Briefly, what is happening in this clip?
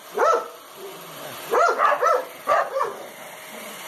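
Dog barking again and again at a running upright vacuum cleaner: scattered single barks.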